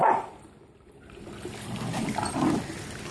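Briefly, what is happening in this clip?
Puppies milling right around the camera, with scuffling and handling knocks.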